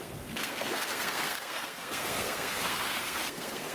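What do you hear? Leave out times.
Water splashing in shallow surf as hands grab at a crab, over the steady wash of small waves.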